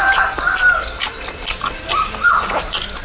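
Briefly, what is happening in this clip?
A rooster crowing in the background.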